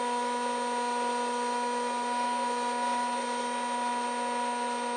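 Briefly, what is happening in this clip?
Electric motor and propeller of a small radio-controlled aircraft, heard close up from its onboard camera: a steady high whine at constant throttle.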